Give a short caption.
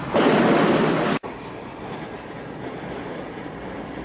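Heavy rain pouring steadily under a faint low drone.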